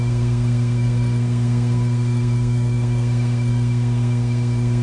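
Steady low electrical hum with fainter higher tones above it and a thin high whine, unchanging throughout: the background noise of an old film soundtrack between lines of narration.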